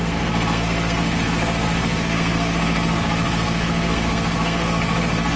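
Tractor's diesel engine running at a steady speed, loud and close.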